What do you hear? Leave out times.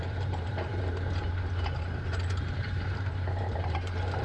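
Tractor engine towing an International Harvester disc plough under load, a steady low drone.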